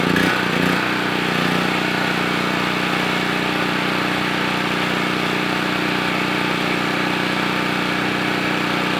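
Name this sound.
generator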